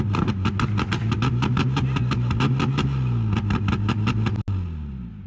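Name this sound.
car exhaust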